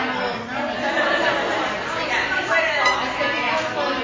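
Indistinct voices talking over each other in the background, with no guitar or singing, and a single sharp click about three seconds in.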